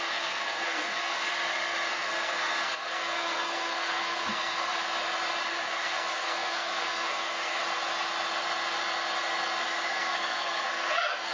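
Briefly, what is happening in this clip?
Steady hiss of a running shower's water spray.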